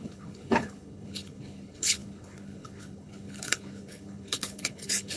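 Crab shell being cracked and snapped apart by hand while eating: a series of short, sharp cracks and clicks, with a quick cluster of them near the end.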